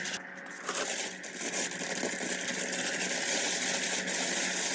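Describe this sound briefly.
Plastic masking sheeting and masking paper being peeled off a freshly painted car body and crumpled up, with masking tape tearing away.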